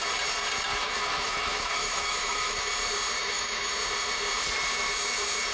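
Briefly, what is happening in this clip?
Rotary floor buffer running steadily with a constant motor whine, driving a 100-grit sanding screen over a cured epoxy floor to scuff it and knock off burrs before the top coat.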